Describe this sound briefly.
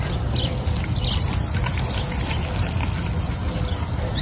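A pig eating feed from a pan, with short, irregular chewing and crunching sounds.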